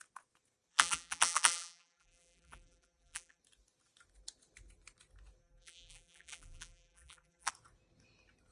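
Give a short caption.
Hard plastic shark toy being handled and turned in the fingers, giving light clicks and taps.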